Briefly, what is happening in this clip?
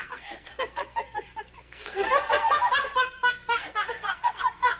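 A man and a woman laughing hard in long fits, breaking off and starting up loudly again several times.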